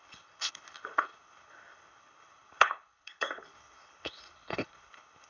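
Small metal hand tools clicking and clinking against a metal carburetor body and being set down on the workbench: a few separate sharp clicks, the loudest a little past halfway, then only faint handling noise.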